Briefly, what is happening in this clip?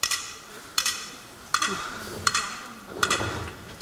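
Matkot rally.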